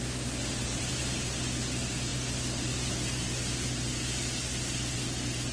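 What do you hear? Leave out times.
Multi-crop thresher driven by a 35 hp tractor, running steadily while threshing: a constant low hum under a loud, even rushing noise, with cleaned grain pouring from its outlet chute.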